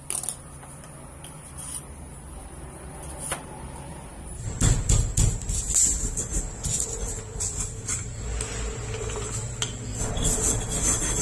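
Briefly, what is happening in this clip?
Pestle crushing unpeeled garlic in a stone mortar for sambal. A few light clinks come first.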